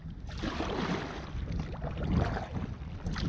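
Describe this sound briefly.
Wind rumbling on the microphone while a kayak paddle splashes into choppy water in surging strokes.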